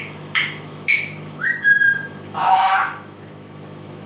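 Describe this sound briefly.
African grey parrot whistling.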